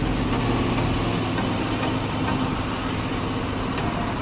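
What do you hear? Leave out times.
Large mobile crane's diesel engine running steadily while it hoists and swings a boat.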